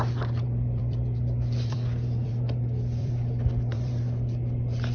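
A paper page of a spiral-bound workbook turned over with a short rustle at the start, followed by soft brushing and rubbing of a hand on the paper as the page is smoothed flat. A steady low hum runs underneath.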